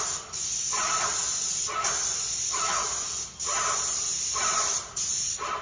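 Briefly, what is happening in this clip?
Paint spray gun spraying black dryfall paint onto metal ductwork.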